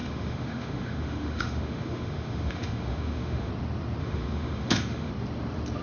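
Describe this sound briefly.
A few sharp, separate clicks.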